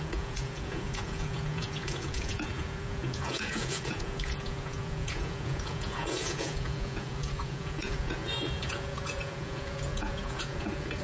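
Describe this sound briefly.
Chopsticks clicking and scraping against a ceramic bowl and a dish of braised fish, with chewing and eating sounds, many small irregular clicks over a steady low hum.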